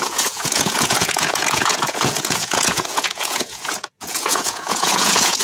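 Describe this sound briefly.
Packaging of a mini desktop vacuum cleaner being handled and opened.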